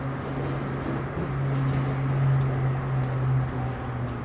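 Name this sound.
inflatable kayak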